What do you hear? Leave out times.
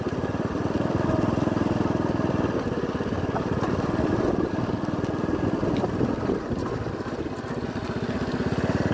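Motor vehicle engine running as it travels along, with road and wind noise.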